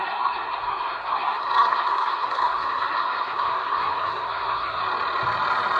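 Model train running along the layout's track: a steady mechanical hum of motor and wheels.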